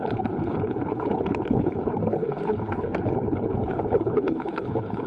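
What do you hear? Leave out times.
Muffled bubbling and rushing water noise recorded underwater, steady throughout with small crackles and a few brief dips.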